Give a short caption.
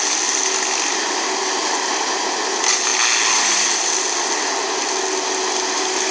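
Galotrax 300 tracked forestry mulcher running under load, its rotor shredding brush and branches: loud steady running with a high whine, broken now and then by sharp cracks of wood being smashed.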